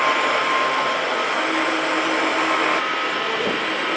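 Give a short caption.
CNC broach grinding machine running, its grinding wheel spinning against a toothed broach: a steady whirring hiss with a steady hum.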